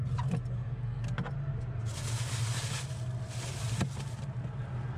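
Steady low hum of road traffic, with a few sharp knocks and a stretch of plastic bag rustling against fish in a cooler, about two seconds in.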